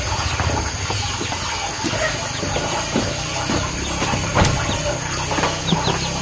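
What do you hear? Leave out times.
Chickens clucking and calling with short, high, repeated notes scattered throughout, over a steady high-pitched background tone.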